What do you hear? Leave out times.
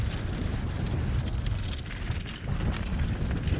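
Mountain bike descending a gravel dirt trail at speed, heard from a helmet-mounted camera: wind rushing over the microphone and tyres rolling over loose stones, with many small rattles and knocks from the bike.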